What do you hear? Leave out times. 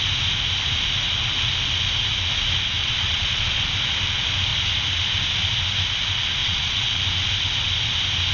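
Motorcycle cruising at a steady speed: a low engine rumble under a loud, steady rush of wind over the microphone, with no change in engine pitch.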